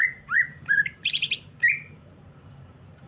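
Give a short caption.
Male green leafbird (cucak ijo) singing hard, in fast runs of short downward-sliding whistled notes mixed with harsh chattering rattles, with a couple of brief pauses.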